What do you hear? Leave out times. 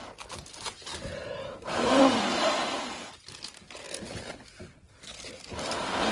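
A person blowing hard by mouth across wet acrylic paint on a canvas to spread it into a bloom.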